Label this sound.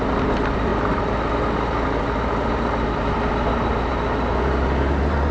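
motorcycle engine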